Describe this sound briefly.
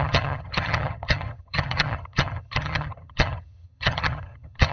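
Paintball markers firing and paintballs hitting bunkers: many sharp pops and cracks, some single and many in quick runs.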